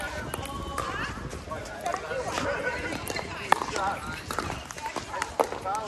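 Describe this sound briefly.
Many voices chattering at the outdoor pickleball courts, with a few scattered sharp pops of pickleball paddles hitting balls.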